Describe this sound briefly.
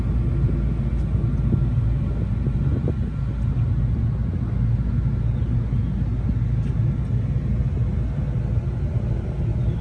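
A ferry's engine running: a steady low rumble with a constant hum.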